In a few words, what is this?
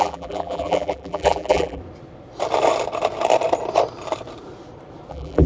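power drill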